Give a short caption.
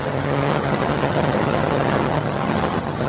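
Snowmelt mountain stream rushing and splashing over rocks in a steady, loud white-water cascade.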